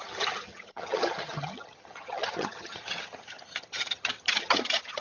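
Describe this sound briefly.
Shallow muddy water splashing and sloshing irregularly as someone wades and plunges a woven basket fish trap and a hand net into it to catch fish.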